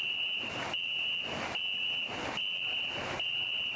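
Dozens of wooden paddles striking the water together, about one stroke every 0.8 seconds. A shrill, steady whistle keeps the beat, held between strokes and broken at each one, to keep the long-boat crew in time.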